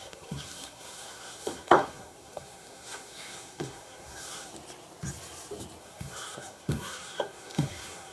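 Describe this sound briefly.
Bread dough being pressed out by hand and rolled thin with a wooden rolling pin on a floured countertop.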